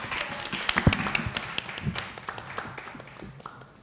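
Applause from a small audience: many separate hand claps that thin out and fade away over about three seconds.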